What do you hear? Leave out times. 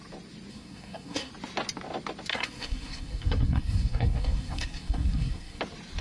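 Fishing rod being handled at its rack and its reel wound in: a run of sharp clicks and clacks.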